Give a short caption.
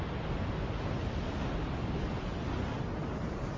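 Ocean surf breaking and washing against a rock ledge, a steady rushing roar of white water, with wind rumbling on the microphone.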